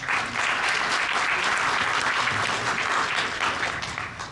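Audience applauding, strongest over the first few seconds and dying away near the end.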